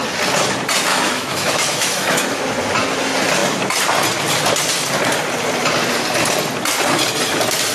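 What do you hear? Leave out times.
Old paper-tube rolling machine running, a dense, uneven clatter of metal clicks and knocks from its linkages and rollers as it winds kraft paper into tubes for firework casings.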